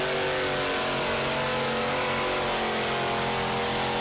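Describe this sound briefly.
Garden tractor engine running loud at high throttle under load as it pulls a weight-transfer sled, its pitch wavering and sagging.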